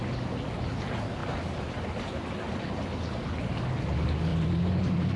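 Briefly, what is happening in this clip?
A person chewing a sardine on a cracker, with crackly crunching over a steady background hiss.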